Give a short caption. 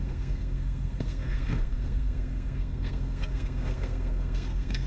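Off-road 4x4's engine running at low speed on a rough dirt trail, heard from inside the cab, with knocks and rattles from the body and suspension over ruts and rocks.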